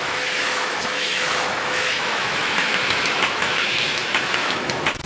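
Pressure washer spraying water, a steady hiss. From about halfway through there is a quick run of regular clicks, about five a second, and the sound cuts off suddenly near the end.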